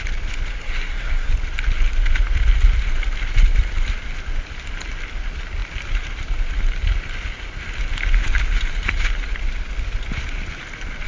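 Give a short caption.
Diamondback Recoil 29er mountain bike riding over a rocky dirt trail: a steady rattle and crunch of tyres on loose stones, with wind buffeting the microphone. There is one sharp, loud knock of a hard hit on a bump late on.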